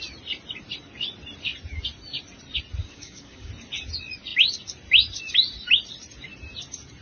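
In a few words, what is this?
birds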